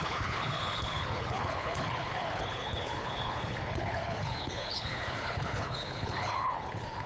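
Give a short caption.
Volleyballs being hit and bouncing on a hard sport court, a scatter of sharp knocks over the steady chatter of a crowd in a large hall.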